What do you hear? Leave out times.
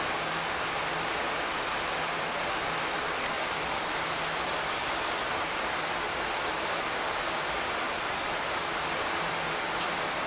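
Steady rushing hiss of an airliner flight deck with a faint steady low hum underneath, from the air conditioning and the idling aircraft.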